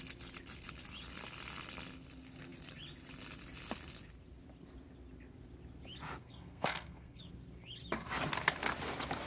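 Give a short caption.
Outdoor ambience with scattered small bird chirps over a low steady background.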